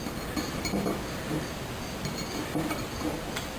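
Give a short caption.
Steel trimmer-pad plate being shifted and pressed into place by hand on an MDF board: a few scattered light clinks and knocks.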